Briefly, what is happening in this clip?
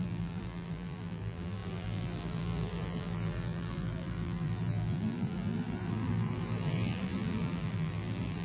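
Slow street traffic of motorcycles and a minibus moving close by, their engines running with a steady low hum that rises and falls in pitch as they pull away and pass.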